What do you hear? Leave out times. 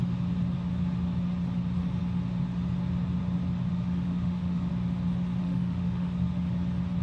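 A steady low machine hum at one pitch, like a motor or fan running.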